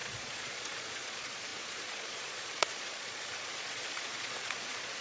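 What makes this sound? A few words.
background noise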